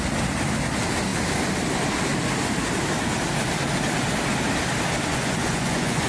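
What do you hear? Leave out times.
Storm-swollen mountain creek in flood: fast, muddy water carrying sediment rushes over a rocky ford. A loud, steady rush with a deep low rumble.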